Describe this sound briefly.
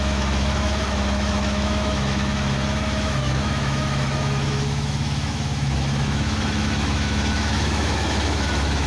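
Diesel engine of heavy construction machinery running steadily, a deep continuous hum.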